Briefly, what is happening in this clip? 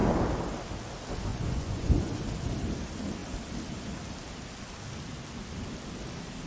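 Thunderstorm: steady rain with repeated thunder.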